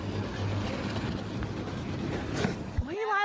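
Close-up scrubbing of a stiff plastic-bristled hand brush against a car's lower door panel: a steady rough scraping noise that stops a little over two and a half seconds in. A person's voice follows near the end.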